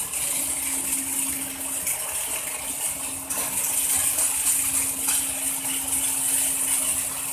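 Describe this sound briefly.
Mechanised welding heads welding a pipeline joint: the arcs give a continuous hissing crackle over a steady machinery hum that breaks off briefly a few times.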